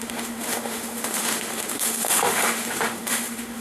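Plastic packaging of a trading-card mega box crinkling as it is handled and opened, with irregular crackles and clicks, a few sharper ones in the second half.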